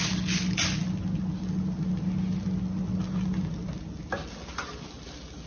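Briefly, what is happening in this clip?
Grilled cheese sandwich frying in olive oil in a nonstick pan, a steady sizzle, with a slotted plastic spatula scraping and knocking against the pan as the sandwich is pressed and moved.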